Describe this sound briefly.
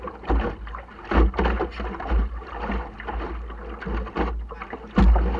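Water splashing and slapping against the hull of a small sailing dinghy under way on choppy water, with irregular knocks from the hull and rigging over a steady low rumble.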